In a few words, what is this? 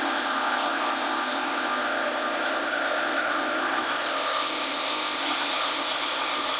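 blender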